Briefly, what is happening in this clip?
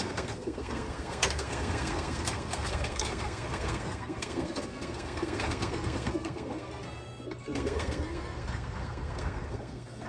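Racing pigeons cooing, many calls overlapping one another without a break, with scattered sharp clicks and taps and a steady low hum underneath.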